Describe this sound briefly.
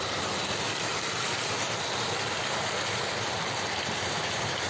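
Several OO gauge model trains running on the layout at once: the steady rolling rattle of wheels on track with the whirr of their motors.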